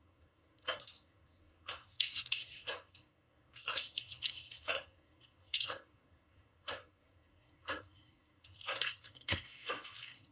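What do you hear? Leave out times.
A 1:60 scale die-cast Opel Manta A model car being handled, turned over and rolled on a glossy paper magazine: scattered short rustles, clicks and light rattles.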